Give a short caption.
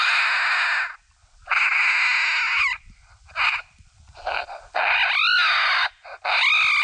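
Adult raccoons fighting.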